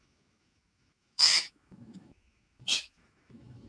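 Two short puffs of breath noise, the first about one and a half seconds in and a shorter one near three seconds, with a faint low rustle between.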